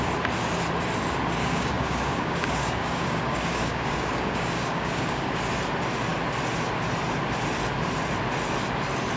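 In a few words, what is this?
servo motor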